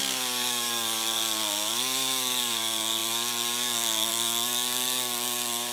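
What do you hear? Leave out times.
Two-stroke petrol chainsaw cutting through a wooden plank.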